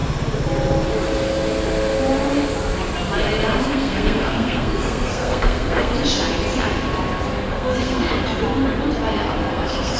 berlin main station, hall - walk, lowest to highest level
binaural recording of a movement from the lowest platforms to the top level of the station.
Berlin, Germany